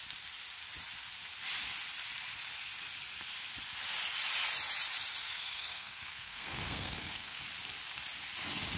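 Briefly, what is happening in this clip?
Beefsteak pieces and halved tomatoes sizzling on a hot flat cooking stone: a steady hiss that swells louder several times.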